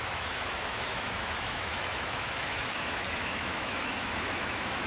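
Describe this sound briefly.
Steady, even outdoor background rush with no distinct events, only a few faint clicks.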